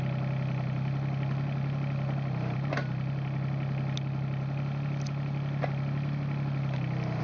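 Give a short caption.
Kubota KX36-3 mini excavator's diesel engine running steadily while the boom and bucket are worked.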